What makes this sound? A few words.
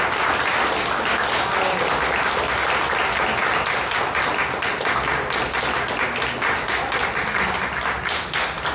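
audience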